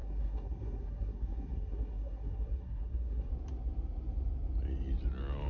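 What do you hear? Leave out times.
Towboat diesel engines running steadily, heard inside the pilothouse as an even low drone with a faint hum above it and a few light clicks.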